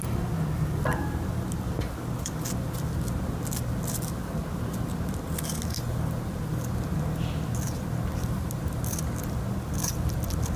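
African grey parrot biting and chewing a strawberry held in its foot: faint, irregular clicks and wet snips of its beak working the fruit.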